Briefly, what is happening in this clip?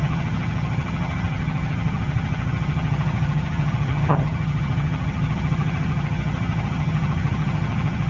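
Portable band sawmill's engine and blade.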